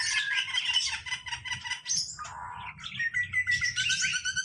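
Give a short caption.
A mix of aviary birds calling: bursts of chirps, squawks and whistled phrases.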